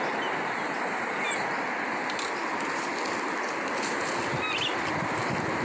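Steady outdoor background hiss with a few faint, short bird chirps, one about one and a half seconds in and a couple near the end.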